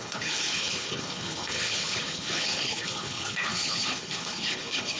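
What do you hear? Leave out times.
Metal spatulas scraping and clacking on a hot steel griddle and pan as cheese and corn are stirred and scraped up, over a steady sizzle.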